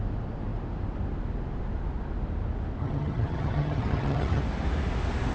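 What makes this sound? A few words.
traffic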